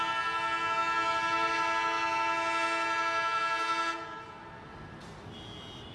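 Alco diesel locomotive's horn sounding one long, steady multi-tone blast of nearly five seconds, which cuts off. After that the approaching locomotives' running noise carries on, much quieter.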